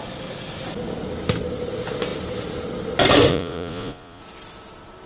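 Kitchenware being handled: a few light clicks, then a louder clatter a little over three seconds in. A faint steady hum underneath stops suddenly about four seconds in.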